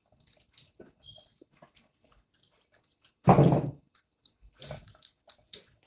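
Soft wet clicks and crackles of boiled peanut shells being pulled apart by hand and the juicy nuts sucked out, with one brief louder noise about three and a half seconds in.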